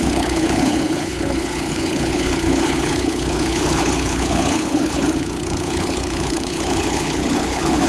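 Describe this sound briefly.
Walk-behind asphalt roller's small petrol engine running steadily at one speed, with a dense rattling noise from the machine over it, as it compacts a fresh asphalt patch.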